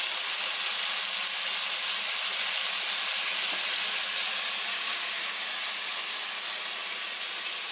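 Chopped tomatoes frying in oil in an aluminium pot: a steady sizzling hiss that eases a little in the second half.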